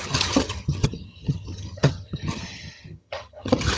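Handling of a toy bus keychain's packaging: a clear plastic bag crinkling and rustling, with a few light knocks.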